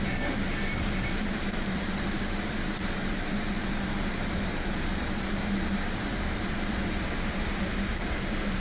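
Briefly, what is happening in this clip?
Scania OmniCity double-decker bus's diesel engine running steadily, heard from the upper deck as a constant low hum.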